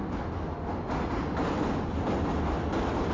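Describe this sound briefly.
New York City Subway train of stainless-steel R160-type cars passing close by, wheels clattering over the rail joints.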